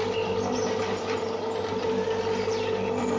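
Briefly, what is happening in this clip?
Small electric motor of a miniature toy concrete mixer running steadily and turning the drum through its gear, a constant whirring hum.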